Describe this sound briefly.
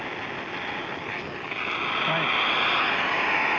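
Handheld radio receiver hissing with open static while tuned to the ISS crossband repeater's downlink.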